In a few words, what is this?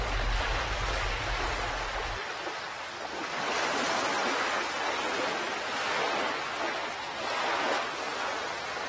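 ocean waves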